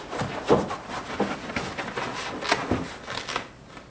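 Cut pieces of rifle-case foam rubbing and scraping against each other as a cut-out section is pulled free of the foam block: an irregular run of friction sounds with a few sharper scrapes.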